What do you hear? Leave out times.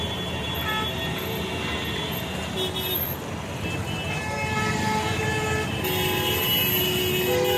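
Vehicle horns honking again and again over steady road-traffic noise.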